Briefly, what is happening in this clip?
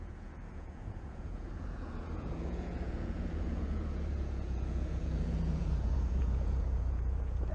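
Rad Power Bikes RadRover fat-tire e-bike riding along pavement: low wind rumble on the GoPro's microphone, with tyre and hub-motor noise and a faint steady whine.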